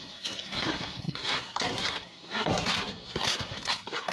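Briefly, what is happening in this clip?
Steel plastering trowel scraping and slapping wet cement mortar onto concrete: many short, irregular scrapes and knocks as mortar is scooped from the board and spread on the surface.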